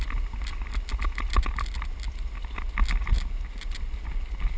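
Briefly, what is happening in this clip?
Riding noise on a gravel track: a steady low rumble of wind on an action-camera microphone and bicycle tyres on loose gravel, with a few sharp knocks from bumps.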